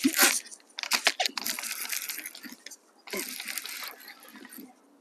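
A hooked bass splashing at the water's surface in three short bouts. The first, near the start, is the loudest, and a longer stretch of splashing and clicking comes after it.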